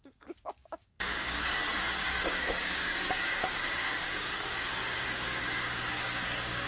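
A robot vacuum cleaner runs with a loud, steady whirring hiss that cuts in suddenly about a second in. Before it come a few brief, pitched yelps from a dog.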